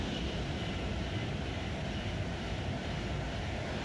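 Passenger train running through the station without stopping: a loud, steady rush and rumble of wheels on rail, with a faint high whine over it.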